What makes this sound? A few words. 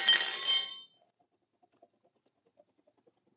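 wrench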